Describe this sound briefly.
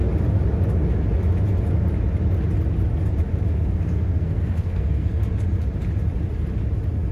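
Low, steady rumble inside the cabin of an Airbus A380 rolling on the ground after landing.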